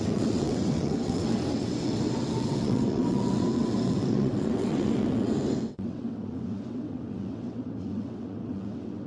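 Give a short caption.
London Underground S stock train pulling out of the platform: loud wheel and running-gear rumble with a faint rising motor whine.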